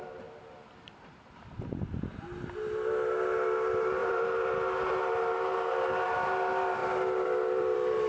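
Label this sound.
steam train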